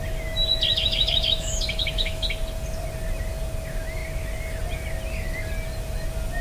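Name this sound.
bird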